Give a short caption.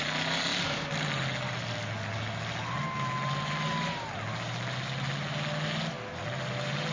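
Demolition derby cars' engines revving, their pitch rising and falling over and over as the cars push against each other.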